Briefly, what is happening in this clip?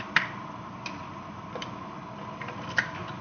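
A large aluminium pot on a gas stove giving irregular sharp ticks and pops, about six of them.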